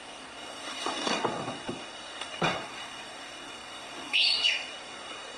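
Plastic bags rustling and a single knock as a baby monkey clambers about an open refrigerator. Later comes a short, loud, high-pitched squeal, the loudest sound here.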